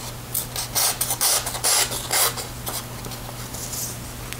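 A sheet of paper sliced with the freshly sharpened clip blade of a German-made Böker Copperhead pocketknife: a quick run of five or six short slicing strokes starting about half a second in, a paper-cutting test of the edge.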